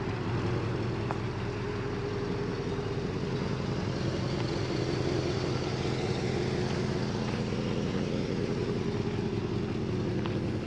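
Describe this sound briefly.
The 1969 Chevrolet El Camino's engine, a 350 small-block V8, running steadily at an even speed with no revving.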